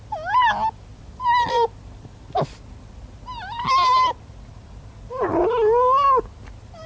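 Red fox calling: five wavering, pitched cries, each under about a second long, with the longest just past the middle, and a sharp click between them.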